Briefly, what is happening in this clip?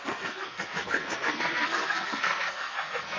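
BNSF train rolling past the crossing.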